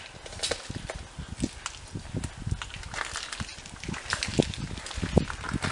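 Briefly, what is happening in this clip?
Footsteps crunching on gravel, with gusts of wind buffeting the microphone in uneven surges.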